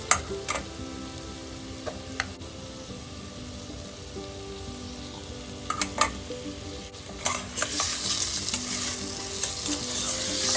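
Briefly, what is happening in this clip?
Chicken pieces frying in fat in a metal pot, turned with a spatula: a steady sizzle with sharp clicks and scrapes of the spatula against the pot.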